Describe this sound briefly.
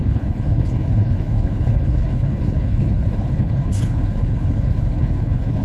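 Steady low rumble of a car heard from inside its cabin while driving slowly in traffic, with a couple of brief faint clicks.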